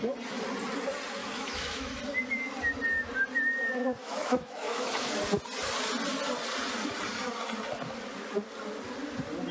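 A dense swarm of Africanized honeybees buzzing steadily at a hive entrance, a continuous hum of several pitches, as the bees crowd and fly into the box.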